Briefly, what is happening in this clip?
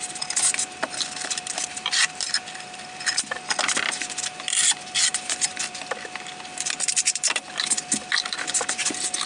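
Tile-setting work: scraping of a trowel over thinset, and plastic T-Lock tile-leveling clips clicking and clattering on porcelain tile. The sounds come in busy, irregular stretches separated by quieter gaps, over a faint steady hum.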